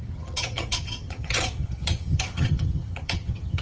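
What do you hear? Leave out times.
Hand work on a motorcycle's exhaust header pipe: scattered metallic clicks and clinks of a spanner and the pipe.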